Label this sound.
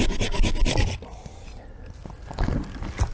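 hand saw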